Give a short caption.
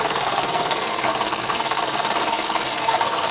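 Small home-made opposed-twin oscillating (wobbler) engine with single-acting cylinders and a lead flywheel, running on compressed air at about 5 psi with a rapid, even beat.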